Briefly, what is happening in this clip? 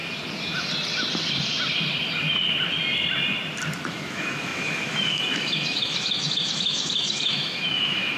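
Small songbirds chirping and trilling steadily.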